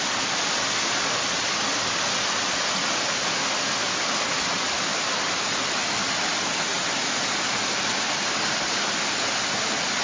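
Waterfall splashing into its pool: a steady, even rush of falling water.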